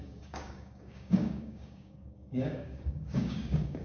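Two sharp knocks, a faint one about half a second in and a loud one just over a second in, with short bits of a man's voice between them and after.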